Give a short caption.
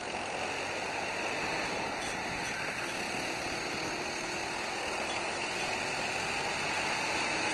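Onboard sound of a World Formula kart's Briggs & Stratton four-stroke engine running at racing speed, its revs rising and falling through the corners, with wind rushing over the camera's microphone.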